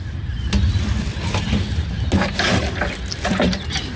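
Plastic watering cans being handled and set down: a handful of light knocks and clacks, the sharpest a little past two seconds in, over a steady low rumble.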